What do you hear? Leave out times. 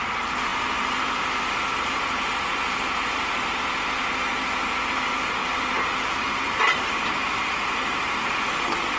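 Case 580L backhoe-loader's turbocharged four-cylinder diesel engine running steadily while the machine drives, turns and works its hydraulics to lower a rear stabilizer leg.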